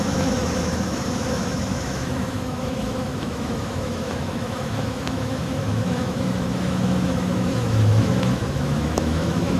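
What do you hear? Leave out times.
Many honeybees buzzing at a hive entrance: a steady hum, with single bees' buzz rising and falling in pitch as they fly close by. A few sharp clicks.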